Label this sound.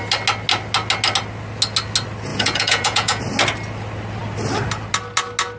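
metal tapping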